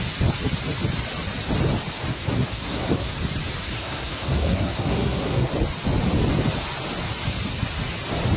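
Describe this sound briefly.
Rushing floodwater from a river and waterfall in spate: a loud, steady rush with irregular deep rumbles.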